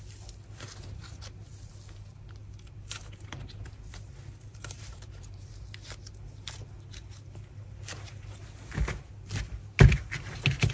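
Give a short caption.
Paper blind bag being handled and torn open.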